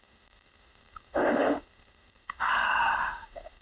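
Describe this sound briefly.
A woman's soft breaths close to a binaural dummy-head microphone.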